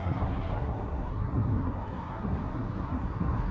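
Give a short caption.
Wind rushing over the microphone and tyre and road noise from a bicycle being ridden, a steady, loud rumble.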